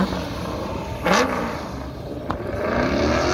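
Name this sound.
car engine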